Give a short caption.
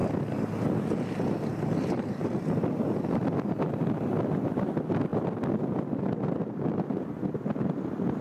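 Steady wind rush and road noise from a moving vehicle at speed, with wind buffeting the microphone.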